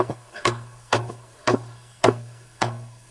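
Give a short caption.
Hammer blows on a wooden roof board as a broken 2x6 is knocked and pried loose from the cabin eave.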